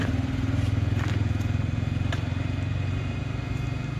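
A vehicle engine running steadily at idle, a constant low hum that eases off slightly toward the end, with three sharp taps in the first half.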